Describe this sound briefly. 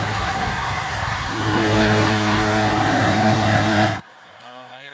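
Arena goal horn blowing over a cheering crowd.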